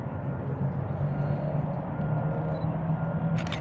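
Steady low mechanical hum, with a short cluster of sharp clicks about three and a half seconds in.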